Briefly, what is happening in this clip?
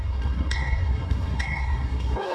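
Diesel locomotive air horn sounding four blasts over the rumble and clatter of a train rolling past.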